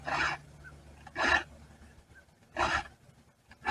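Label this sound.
chainsaw file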